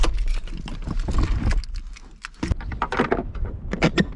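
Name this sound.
cargo box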